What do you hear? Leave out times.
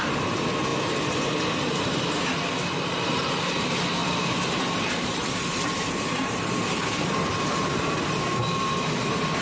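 Automatic bundling and packing machine for toilet rolls and kitchen towels running, with its conveyors: a steady, dense mechanical clatter with a constant whine and now and then a sharper click.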